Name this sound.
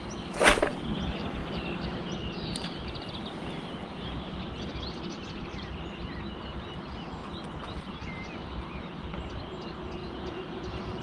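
lure splash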